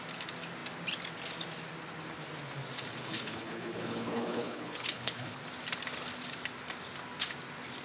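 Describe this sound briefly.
Small cage birds such as canaries at a seed tray.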